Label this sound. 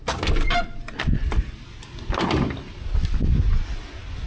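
knocking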